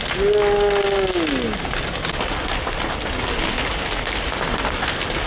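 Fireworks crackling with many scattered pops. About half a second in comes a pitched, whistle-like tone that holds briefly and then falls away in pitch.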